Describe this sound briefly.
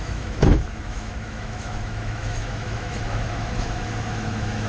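Ford Expedition's engine idling steadily, heard from the camera on its windshield.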